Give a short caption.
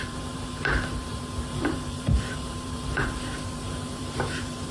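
Kitchen utensils clicking and tapping irregularly, about twenty sharp taps, some ringing briefly.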